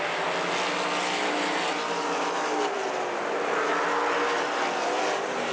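A pack of RaceSaver sprint cars racing on a dirt oval. Their 305 cubic-inch V8 engines run together at a loud, steady level, with engine pitches rising and falling as the cars pass.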